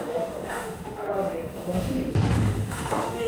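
Table tennis rally in a large hall: short sharp clicks of the ball, with one loud thump just before two and a half seconds in, over background chatter.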